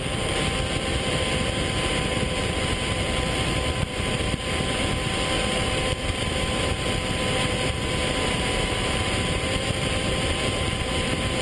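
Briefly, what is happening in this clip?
Electric motor and propeller of a radio-controlled FPV plane, heard from on board in flight: a steady whine over loud wind rush.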